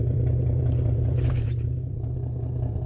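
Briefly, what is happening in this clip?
Boat engine running at a steady idle, a low even hum.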